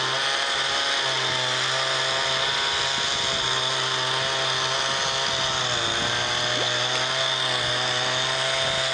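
Two-stroke chainsaw running at high revs while cutting into a tree, its pitch sagging briefly a few times as the bar takes the load.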